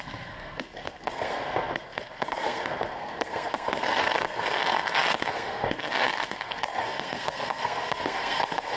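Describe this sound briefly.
Fireworks going off in quick succession: rapid pops, cracks and crackling from small aerial shells and ground-fired effects.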